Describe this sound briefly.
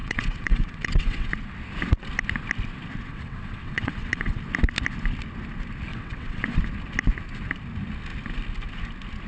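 Mountain bike riding fast down a dirt forest trail: continuous tyre-on-dirt noise with frequent sharp knocks and rattles from the bike as it hits bumps.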